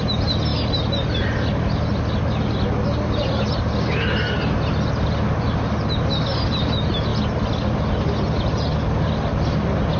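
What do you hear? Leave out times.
Small birds chirping on and off over a steady low drone, the engine of an approaching cargo ship, which grows slowly louder.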